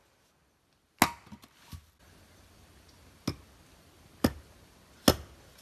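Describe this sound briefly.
First, burgers sizzling on a gas grill.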